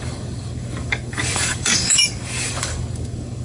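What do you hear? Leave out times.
Small metal clicks and scrapes as the metal type holder of a hot foil stamping machine is slid into its mount and test-fitted.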